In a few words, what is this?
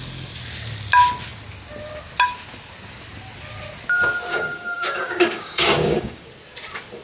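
frying pan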